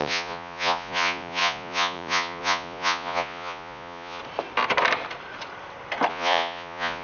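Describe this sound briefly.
Ratchet wrench clicking in quick runs while nuts on a car battery's terminals are loosened, with handling knocks between the runs.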